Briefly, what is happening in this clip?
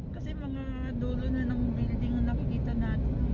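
Car cabin noise while cruising on an expressway: a steady low road and engine rumble.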